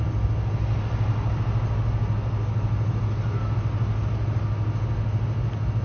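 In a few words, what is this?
car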